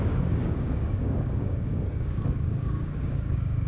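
Yamaha motorcycle engine running steadily at low road speed in third gear as the bike slows on a dirt road, with a constant low drone.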